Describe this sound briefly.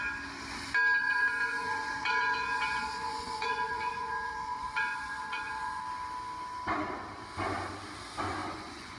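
Steam locomotive hissing steadily.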